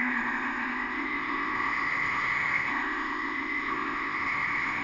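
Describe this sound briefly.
Sport motorcycle engine running hard on track.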